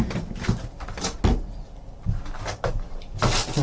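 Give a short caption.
Cardboard trading-card hobby box and its foil-wrapped packs being handled: rustling and crinkling.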